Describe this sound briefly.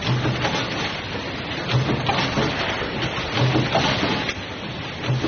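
Automatic hex nut forging line running.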